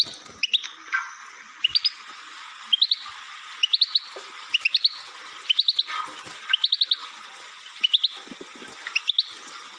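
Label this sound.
songbird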